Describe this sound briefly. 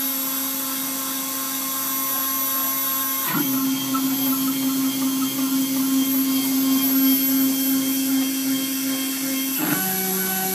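Stepper motors of a homemade CNC milling machine moving a pen across paper, a steady motor hum and whine.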